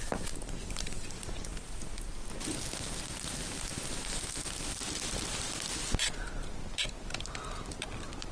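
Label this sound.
campfire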